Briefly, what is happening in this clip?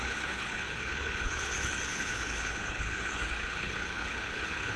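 Onboard sound of a racing go-kart lapping an indoor track: its motor running steadily over a constant low rumble, with a few faint rising tones as it accelerates out of corners.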